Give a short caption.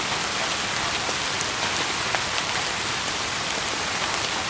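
Soft rain ambience: a steady, even hiss of gentle rain, with a few sharper single drop ticks now and then.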